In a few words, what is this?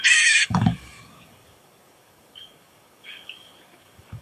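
nuthatch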